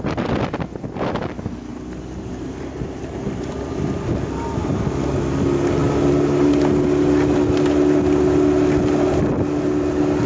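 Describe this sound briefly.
Outboard motor of a boat following a rowing eight.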